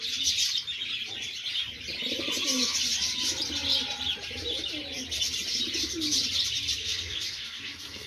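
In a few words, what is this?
pigeon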